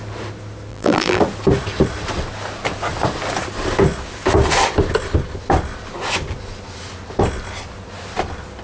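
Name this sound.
wood knocks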